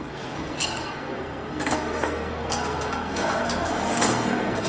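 Metal cutlery clinking against itself and a serving tray as forks, knives and spoons are picked up and laid out on a table: a run of about eight short, sharp clinks, most of them in the second half.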